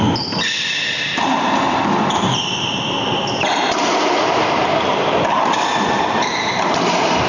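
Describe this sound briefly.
Racquetball doubles rally in an enclosed court: the ball struck by racquets and smacking off the walls and floor again and again, ringing in the hall, with short high sneaker squeaks on the hardwood floor.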